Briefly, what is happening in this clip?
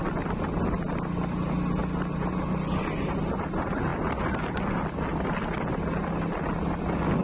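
Motorcycle engine running steadily while riding at road speed, its low hum holding even, with wind rushing over the microphone.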